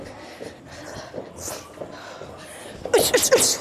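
A boxer's sharp exhaled breaths timed to her punches as she throws a combination: one short breath about one and a half seconds in, then a quick cluster of several loud ones near the end.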